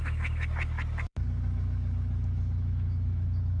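Narrowboat's diesel engine running steadily at cruising speed, a low even drone, broken by a brief cut-out about a second in.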